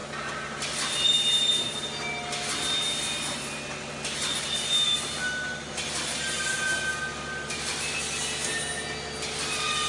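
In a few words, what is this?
welding machine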